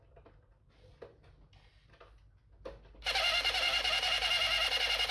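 Small electric motor in a customized toy truck starts abruptly about three seconds in and runs with a loud, steady whir that has a fast flutter, after a few faint clicks.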